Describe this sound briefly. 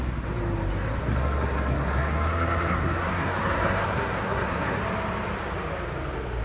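Heavy diesel truck engine running.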